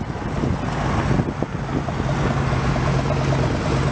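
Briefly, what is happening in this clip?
Engines of passing street vehicles, in several cut-together takes.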